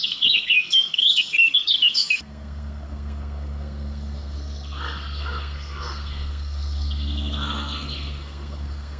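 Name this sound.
bird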